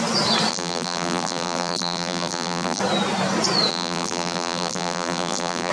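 Small birds chirping: a short high note repeated about twice a second, with a few falling chirps mixed in, over a steady low hum.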